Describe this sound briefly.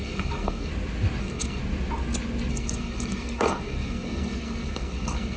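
Kerry TP-55S mini grooming scissors, one blade serrated, snipping fur around a dog's paw pads: scattered soft clicks of the blades.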